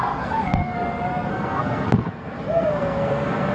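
Aerial firework shells bursting: three sharp bangs about a second and a half apart. A held tone that wavers and slides in pitch runs beneath them.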